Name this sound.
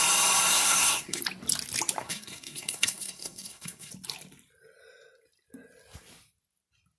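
water tap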